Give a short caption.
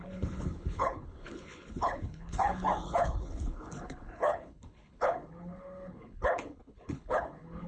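Penned animals in a barn give a string of short, low moaning calls, about half a dozen, between sharp knocks and rattles of the pens.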